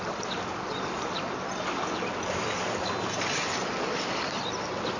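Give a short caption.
River water running steadily, a continuous rushing hiss.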